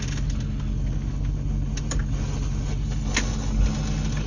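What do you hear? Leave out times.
Audi Q7's 4.2 FSI V8 engine running as the car rolls along slowly, heard from inside the cabin as a steady low rumble. A few short clicks.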